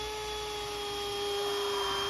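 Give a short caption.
DeWalt XR cordless drill running a bit into wood to drill a pilot hole.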